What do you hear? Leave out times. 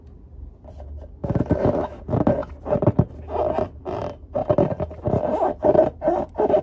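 Hands squeezing and rubbing a filled rubber balloon.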